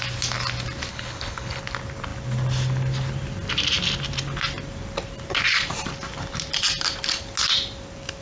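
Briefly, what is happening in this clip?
Sheets of printer paper being rolled tightly by hand into a tube, rustling and crinkling in irregular bursts.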